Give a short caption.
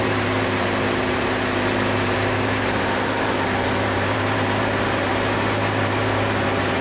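Old circular sawmill's power unit and belt drive running steadily at an even speed, a constant engine drone with no log in the cut while the log is set on the carriage.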